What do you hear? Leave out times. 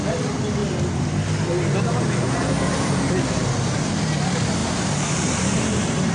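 Busy street ambience: road traffic engines running steadily, mixed with the chatter of passing people.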